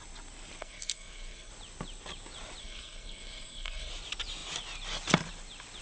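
Scattered knocks and scrapes as a stick is worked down inside a PVC pipe rod holder set in the soil, the loudest knock about four and a half seconds in. A steady high insect drone runs underneath.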